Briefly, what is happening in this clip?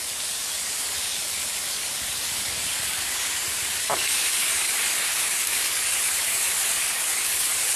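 A dense mass of hybrid magur catfish churning and splashing at the water's surface, a steady hiss like rain.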